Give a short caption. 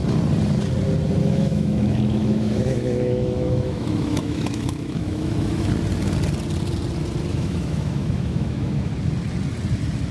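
A steady stream of V-twin motorcycles, mostly Harley-Davidson touring bikes, rumbling past at parade pace.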